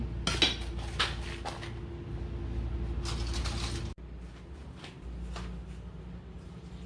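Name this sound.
kitchen utensils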